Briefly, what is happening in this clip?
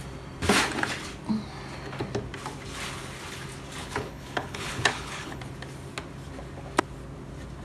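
Black dress fabric rustling and sliding as hands arrange it under a home sewing machine's needle, with small clicks and taps.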